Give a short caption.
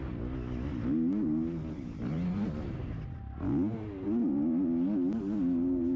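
Motocross bike engine recorded on the bike under race throttle, revving up and falling back with gear changes and corners.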